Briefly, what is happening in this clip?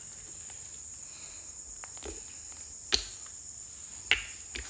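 Steady high chirring of crickets.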